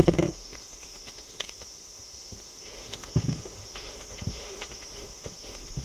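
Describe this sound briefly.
Steady high-pitched drone of insects, with scattered clicks and knocks over it.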